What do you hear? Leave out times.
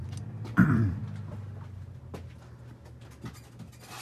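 Hunter Right at Home ceiling fan's motor humming steadily as it starts up on low speed.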